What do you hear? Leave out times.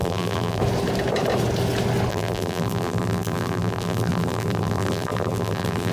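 Crema sauce bubbling in a skillet, with a few short soft taps and plops as tomato slices are dropped into it, over a steady low hum.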